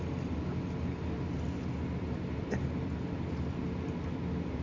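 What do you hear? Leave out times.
Steady low machine hum, like a household fan or appliance running.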